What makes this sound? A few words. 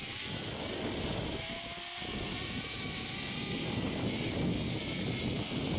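zipline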